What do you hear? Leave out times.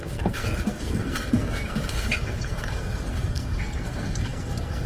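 Water pouring from a plastic jug through a spout into a camper van's water tank, a steady flow with a few light knocks.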